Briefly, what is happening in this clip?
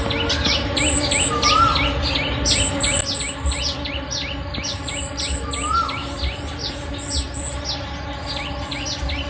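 Morning birdsong: a dense, unbroken run of quick high falling chirps.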